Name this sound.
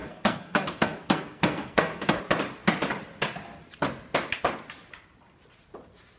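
hammer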